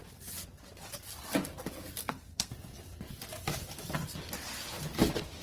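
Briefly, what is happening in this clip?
Packing tape on a cardboard box being slit with a screwdriver tip and torn away, with irregular sharp rips and scratching.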